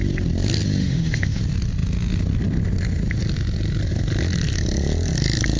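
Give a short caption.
Motocross bike engine heard from on board at race pace, revving up and falling off again and again as it works through the gears. Wind noise and scattered clicks and rattles run alongside.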